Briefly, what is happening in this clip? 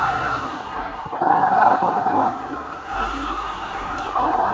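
Forklift engine running, its sound swelling and easing as it works, with a few short knocks.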